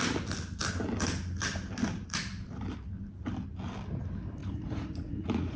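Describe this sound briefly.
Crisp pani puri shells being bitten and chewed close to the microphone.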